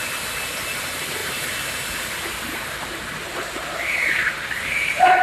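Rotary-arm pallet stretch-wrapping machine running as its arm circles the load, a steady whirring hiss with a few brief squeals about two-thirds of the way in. There is no noise from underneath the machine.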